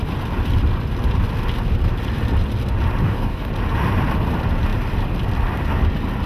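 Steady low rumble of a car driving through a rainstorm, heard from inside the cabin: road and wind noise with rain on the wet windshield.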